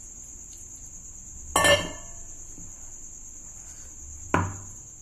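Two clinks of a utensil knocking against the mixing bowl while banana malpua batter is being mixed, one about two seconds in and a softer one near the end, each with a short ring. A steady high-pitched drone runs underneath.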